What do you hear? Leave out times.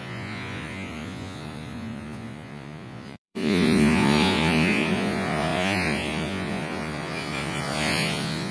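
Road traffic passing close by: motor scooters and small cars going by one after another, each swelling and fading as it passes.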